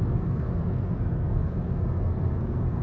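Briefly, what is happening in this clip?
Vehicle driving at a steady speed: a constant engine hum under road and wind noise, with no change in pace.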